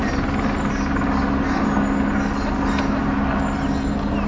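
A steady engine drone holding two low, unchanging tones over general outdoor background noise.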